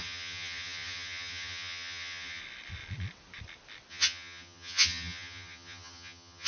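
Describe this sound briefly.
Small electric motor of a Lego Technic 42025 cargo plane starting suddenly and running steadily with a whine, driving the propellers through the model's plastic gears.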